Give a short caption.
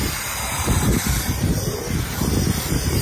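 Two-component spray foam adhesive gun hissing steadily as it dispenses foam onto the roof.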